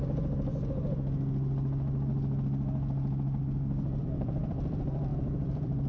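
Cabin noise of a small helicopter in flight: engine and rotors running at a loud, steady drone with a constant low hum.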